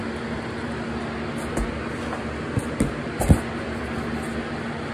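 Steady room hum with a few light clicks and knocks from handling DVD cases and a cardboard box, the sharpest about three and a half seconds in.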